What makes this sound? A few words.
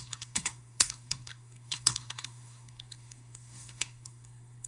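keyboard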